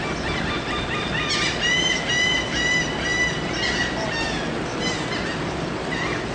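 Gulls calling: a run of short, repeated, nasal calls, loudest in the middle, with scattered single calls before and after, over a steady rush of surf and wind.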